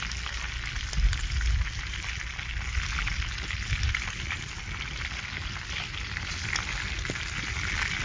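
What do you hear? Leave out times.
Chicken leg quarters frying in hot fat in a grill pan.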